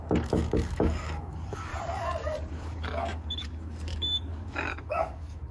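Four quick knuckle knocks on a wooden front door, followed a few seconds later by muffled dogs barking from inside the house.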